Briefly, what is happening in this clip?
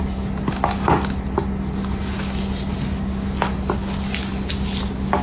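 Handling of an opened cardboard gift box and the neoprene posture-correction belt inside it: irregular rustling, light knocks and sharp clicks.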